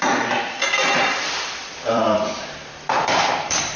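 Metal tools and parts clinking and clanking as they are handled: about half a dozen sharp metallic knocks with short ringing, grouped near the start and near the end with a quieter stretch in the middle.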